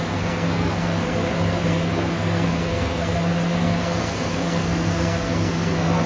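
A steady machine hum, a low drone with an even hiss over it, unchanging throughout.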